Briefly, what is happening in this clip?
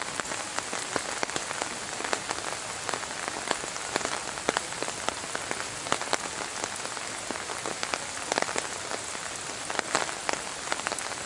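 Steady rain falling, a constant hiss dotted with many sharp hits of single drops close by.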